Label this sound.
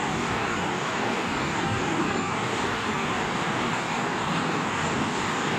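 water slide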